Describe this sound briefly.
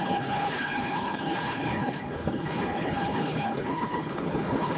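Narrow-gauge steam train running past, its wagons rumbling and clattering along the track.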